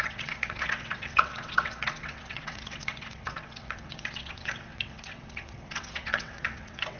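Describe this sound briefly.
Prawn crackers deep-frying in hot oil in a pan.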